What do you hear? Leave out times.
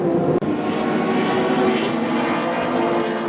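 Racing car engines at speed going past trackside, their pitch rising and falling as they shift and pass.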